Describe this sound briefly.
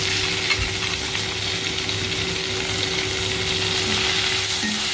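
Sliced onions hitting hot coconut oil in a cast-iron kadai.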